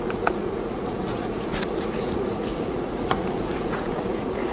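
Handling noise: a few small sharp clicks and taps with some light rustling as a plastic dashcam and its cardboard box are handled, over a steady faint hum.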